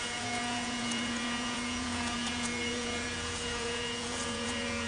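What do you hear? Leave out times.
A steady electrical or machine hum with many even overtones, over which 3D-printed plastic chain-mail links faintly click and rustle as they are handled.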